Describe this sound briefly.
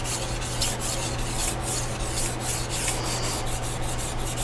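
Steel chef knife blade scraped back and forth across a Chosera whetstone in quick, rhythmic strokes, grinding one side of the edge to raise a burr.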